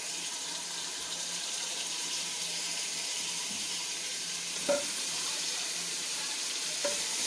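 Steady sizzle of onion and garlic frying in oil in a pot on a gas stove, with soft water splashing as pieces of beef are rinsed in a bowl. A sharp clink about four and a half seconds in, and a lighter one a couple of seconds later.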